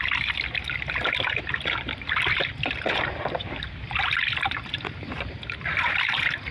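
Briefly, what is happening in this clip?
Water trickling and splashing in irregular bursts as a kitten is washed by hand.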